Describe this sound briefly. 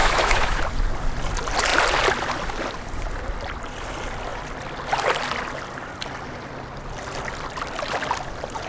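Small waves lapping at a rocky lake shore.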